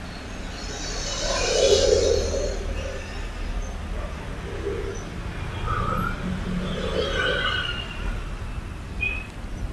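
Low steady background hum with faint, distant bird calls a few times, the clearest about two seconds in.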